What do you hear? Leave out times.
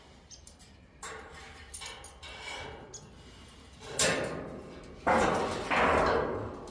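Intermittent metal clanks and knocks from work on a steel pallet-rack frame.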